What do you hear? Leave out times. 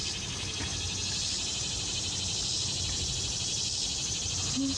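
Steady, rapidly pulsing insect chorus, crickets or similar summer insects, high-pitched and continuous.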